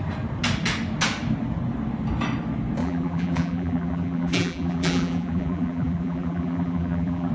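Steady roar of a glassblowing glory hole furnace. Over it come about eight sharp metallic knocks from steel rods and tools being handled, the loudest about a second in and near five seconds.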